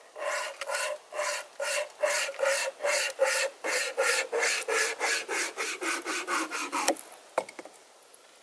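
Small pocket wire saw cutting wood in quick back-and-forth rasping strokes, about three or four a second, for some seven seconds. Two sharp cracks follow just after the sawing stops.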